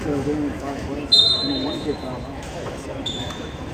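A referee's whistle: a sudden long blast of about a second, then a short second blast, over people talking in the gym.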